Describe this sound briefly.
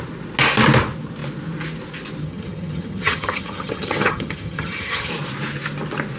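Paper being handled on a table: a brochure is shifted and rustled.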